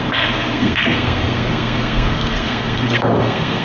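Sharp clicks of a pool shot: the cue striking the cue ball, then billiard balls clicking together about a second in, and two more knocks near the end. A steady low hum runs underneath.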